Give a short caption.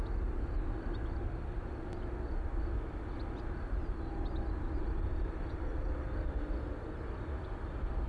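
Wind rumbling on the microphone over a steady hiss, with the faint, slowly drifting drone of distant jet engines.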